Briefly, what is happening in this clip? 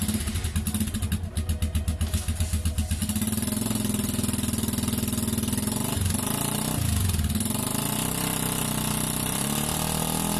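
Suzuki Gixxer 150 single-cylinder engine running through an aftermarket Akrapovic slip-on exhaust, its rear wheel spinning in gear on the stand.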